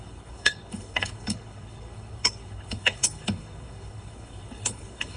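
Wooden spatulas tossing and stirring cooked rice in a pot, with irregular light clicks and knocks as they strike the pot.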